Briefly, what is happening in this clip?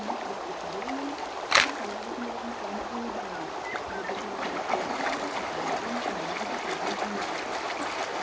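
Gold panning in a shallow stream: a plastic gold pan of gravel is swirled and dipped, water sloshing and splashing in it over the running stream.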